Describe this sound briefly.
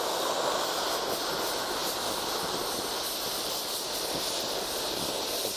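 Oxy-propane cutting torch hissing steadily as it cuts through steel plate.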